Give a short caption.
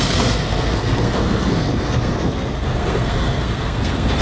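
1974 Ford F600 grain truck's Ford 361 V8, fed by a Holley 850 four-barrel carburettor, running steadily on the road and described as a good runner. Heard from outside the cab as a loud, even rumble with heavy wind noise on the microphone.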